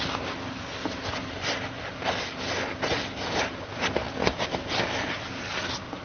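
A hi-vis rain jacket being handled, with a run of short, irregular rustling and scuffing noises that stop about five and a half seconds in.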